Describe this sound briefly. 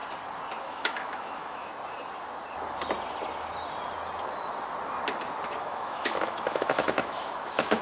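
Scattered sharp metal clicks and taps from a hand tool working on the MX-5's short shifter mounting.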